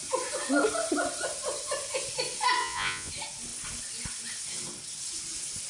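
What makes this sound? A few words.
water tap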